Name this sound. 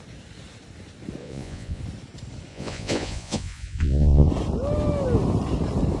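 snow carving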